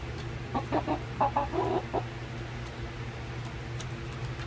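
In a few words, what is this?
chicken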